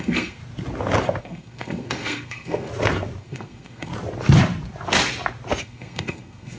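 Bare feet stepping and pivoting on a wooden floor, with the cloth of a karate gi rustling and snapping, during a karate kata. About four and a half seconds in there is a heavy thud, then a sharp smack just after it, both much louder than the rest.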